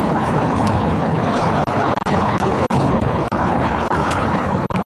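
Steady outdoor background noise of road traffic, with the sound cutting out for a moment near the end.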